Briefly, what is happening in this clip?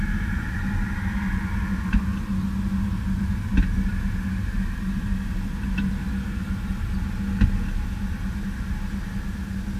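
Velomobile rolling along a road, a steady low rumble of tyres and drivetrain carried through the shell, with a few short knocks along the way.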